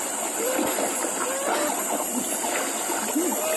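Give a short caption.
Light water splashing and stirring as a hooked fish is fought at the surface, over a steady high hiss.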